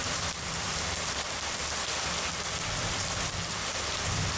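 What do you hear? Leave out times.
Steady rain falling on a wet street, an even hiss, with a low rumble underneath that swells and fades.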